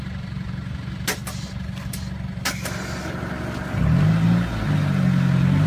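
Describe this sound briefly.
Lowered pickup truck's engine idling steadily, with a few sharp knocks as the driver's door is shut.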